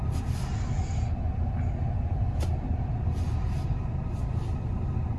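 Steady low rumble inside a parked Tesla Model Y's cabin, with a few faint taps of a fingertip on the glass touchscreen.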